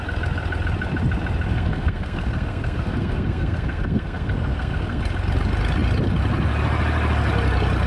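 Fiat 480 tractor's three-cylinder diesel engine running as it hauls a trolley loaded with soil slowly through soft, rain-soaked ground. The engine note becomes steadier and louder about five and a half seconds in.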